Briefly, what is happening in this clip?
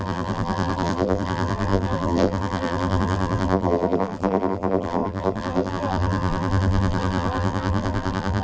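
A small engine running steadily, with a fast, even pulse that goes on without a break.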